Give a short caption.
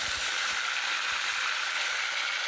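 Unbattered, skin-on tilapia fillets deep-frying in hot oil in a pan: a steady sizzle, with a few soft knocks as more fillets are laid into the oil.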